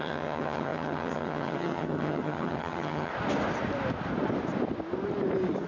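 Steady jet engine noise from a Boeing 737 airliner flying overhead, heard as an even rushing noise with faint voices underneath.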